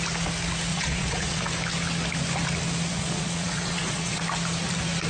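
A steady low machine hum under a faint trickle of water, with scattered small drips and clicks.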